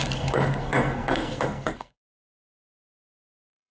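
Table tennis ball clicking off a racket and bouncing on the table during forehand drop shots, about five sharp taps in two seconds. The sound then cuts off to silence about two seconds in.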